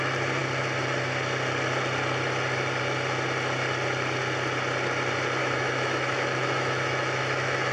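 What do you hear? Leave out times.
Motorcycle engine running at a steady cruise with constant wind and road noise, heard from a camera mounted on the bike's handlebars.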